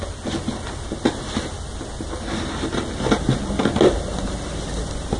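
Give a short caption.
Cardboard box being handled during unpacking: scattered rustles and light knocks of cardboard flaps.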